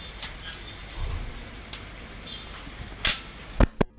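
Four sharp clicks or taps over faint room noise, the two loudest close together near the end.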